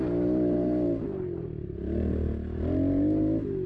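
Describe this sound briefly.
Pit bike engine being ridden on a dirt track.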